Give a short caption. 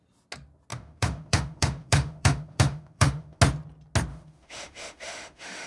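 Cordless drill driving screws to mount a bracket.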